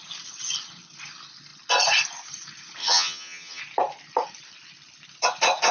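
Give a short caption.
A metal slotted spoon stirring thick chicken curry in a stainless steel pan: irregular clinks and scrapes of the spoon against the pan, with wet plopping of the sauce, about a dozen strokes.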